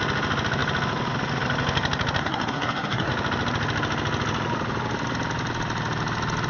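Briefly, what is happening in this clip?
Tractor's diesel engine running steadily, with a knocking clatter.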